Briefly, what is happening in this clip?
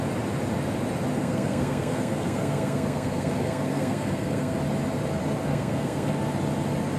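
Steady drone of a parked jet airliner on the apron.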